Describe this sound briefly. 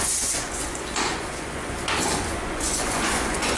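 Metal parts knocking and clinking as a motorcycle rear wheel is worked into place in its swingarm: several separate, irregular clinks and knocks over the steady hum of an electric fan.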